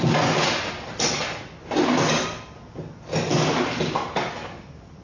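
About five short scraping, sliding sounds, roughly one a second, each starting sharply and fading within half a second.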